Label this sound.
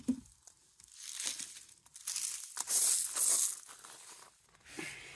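soil handling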